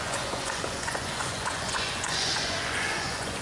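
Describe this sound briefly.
Dog eating pieces of egg off a tiled floor: faint, irregular small clicks of its mouth and teeth as it picks up and chews the bits.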